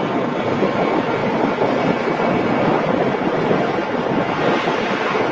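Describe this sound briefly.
Motorcycle engine running steadily at cruising speed at a steady pitch, mixed with wind rush on a microphone mounted on the moving motorcycle.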